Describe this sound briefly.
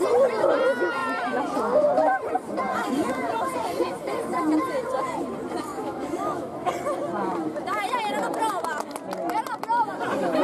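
Several people chattering and talking over one another.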